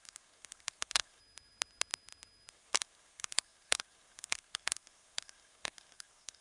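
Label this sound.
radio static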